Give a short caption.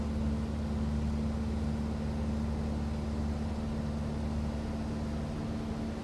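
Cessna 150's single piston engine and propeller droning steadily, heard from inside the cabin in flight.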